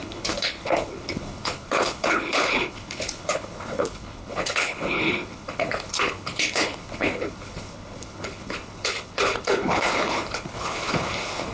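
Spatula scraping against a stainless-steel mixing bowl as thick béchamel croquette dough is scraped out and drops into a glass baking dish: a string of irregular short scrapes, clicks and soft plops.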